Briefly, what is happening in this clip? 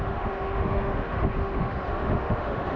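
Riding noise from an electric bike in city traffic: a steady rumble of road and wind on the microphone, with a faint steady whine held underneath.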